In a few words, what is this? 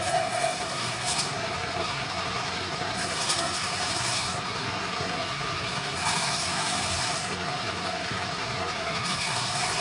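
lathe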